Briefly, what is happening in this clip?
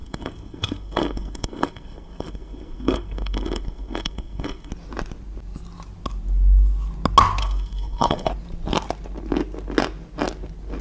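Close-miked crunching and chewing of a hard, dry chunk of clay: bites snap into it and the grit crunches between the teeth in many irregular crisp crackles, right at the microphone.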